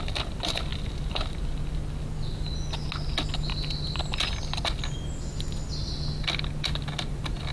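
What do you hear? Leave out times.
Carrion crow pecking and hammering at walnut shells on a feeding tray.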